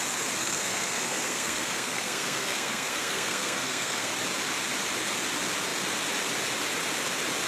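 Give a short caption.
Spring water gushing out of a rock opening into a stony stream, a loud, steady rush of water.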